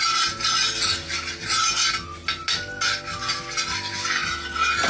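A steel spoon scrapes and rubs back and forth across a tawa, a flat griddle, spreading oil over it in strokes about twice a second. There is one sharp clink of the spoon against the pan near the middle.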